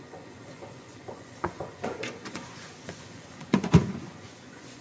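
Kitchen containers being handled: a few light clicks and knocks, then a louder double knock about four seconds in, as of a bowl and plastic bottle being picked up and set down.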